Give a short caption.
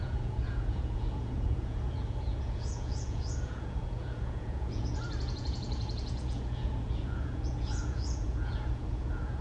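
Wild birds calling in a wetland.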